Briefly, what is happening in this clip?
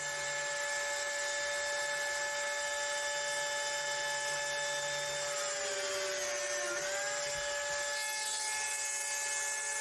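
Lamello Zeta P2 biscuit joiner running with a steady whine.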